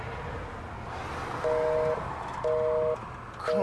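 Telephone busy signal heard from a phone held to the ear: a two-tone beep, half a second on and half a second off, three beeps starting about one and a half seconds in, meaning the line is busy.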